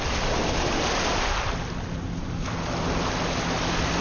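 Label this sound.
waves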